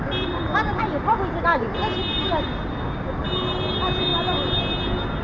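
A high-pitched vehicle horn sounding three times, a short toot and then two longer blasts of about a second each, over street traffic noise.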